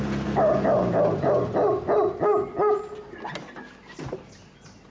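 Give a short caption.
A dog barking in quick repeated runs over the steady hum of a jeep's engine.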